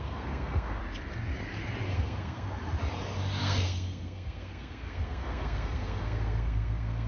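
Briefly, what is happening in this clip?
Road traffic with wind buffeting the microphone as a heavy low rumble.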